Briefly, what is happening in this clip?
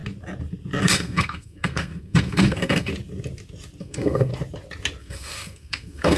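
Toy packaging being crinkled and torn open by hand: irregular crackles and rustles.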